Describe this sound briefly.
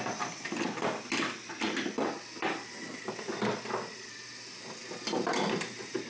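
Wooden toy trains and track pieces clacking and knocking together as they are handled.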